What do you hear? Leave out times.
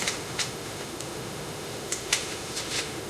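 Light clicks and taps of hands fitting a new cap onto a motorcycle clutch slave cylinder, coming in scattered clusters.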